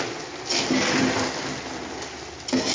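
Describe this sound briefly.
Wooden spoon stirring raw rice grains in a metal pot: uneven scraping, rustling strokes of spoon and grains against the pot wall.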